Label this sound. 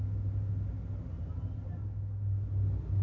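ship engine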